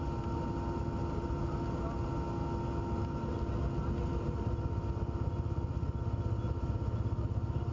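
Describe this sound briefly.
Aircraft engine noise heard inside the cabin: a steady, unbroken drone with a few constant whining tones over a low rumble and hiss.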